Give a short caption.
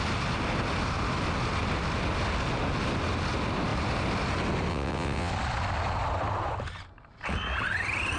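3D-printed RC car running fast, with steady wind noise on the microphone, tyre rumble and an electric motor's whine.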